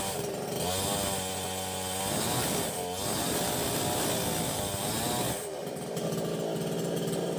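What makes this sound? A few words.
chainsaw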